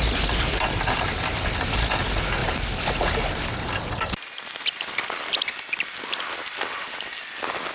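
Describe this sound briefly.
Fishing rods and reels being handled as the lines are reeled in, with scattered small clicks and light patter.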